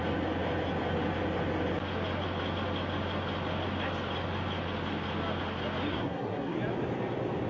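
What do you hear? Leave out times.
Heavy military vehicle engine, an amphibious assault vehicle's, running loudly with a steady low hum.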